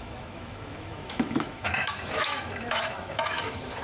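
Ceramic plates and a metal serving utensil clinking and scraping against a metal pan as pasta with mussels is served out. The first second or so is fairly quiet, then comes a run of sharp clinks.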